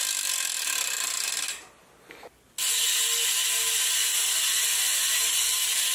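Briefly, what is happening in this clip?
BMX cassette hub freewheeling as it is spun by hand: its pawls click fast and steadily against the ratchet ring inside the hub.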